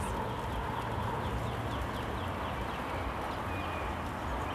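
Steady outdoor background noise with a low rumble, and a run of faint short high chirps in the first half.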